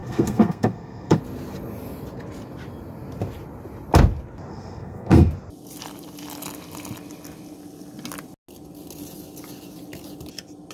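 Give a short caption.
Packing and loading clatter: drink cans, water bottles and plastic bags knocked and scraped into a plastic ice chest, with rustling and crackling.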